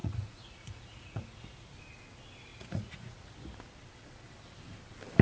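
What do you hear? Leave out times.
Rifle handling on a wooden workbench: a few faint knocks as the action and stock are moved and settled.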